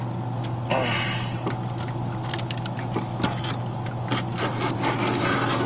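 A knife cutting and scraping through the silicone caulk that seals a refrigerator in place: a run of short, irregular scratchy scrapes over a steady low hum.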